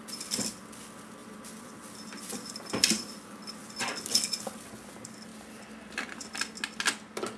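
Small bell jingling and foil tinsel rustling in irregular short bursts as a kitten bats and wrestles a tinsel wand toy. The loudest burst comes about two and a half seconds in.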